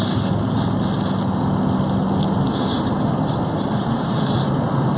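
Steady low background noise with a faint hum, and a few faint ticks and rustles as leather cord is pulled and worked tight into a knot by hand.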